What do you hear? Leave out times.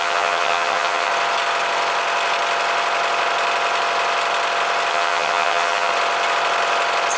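Three-phase milling machine running a four-flute cutter through a steel lathe tool holder in a steady cut. A constant hum of machine tones sits under the hiss of the cutting, unchanged throughout.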